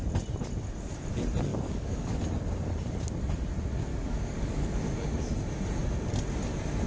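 Steady rumble of a passenger train coach's wheels running on the rails, heard from the open coach door with wind on the microphone, with a few sharp clicks from the wheels over rail joints.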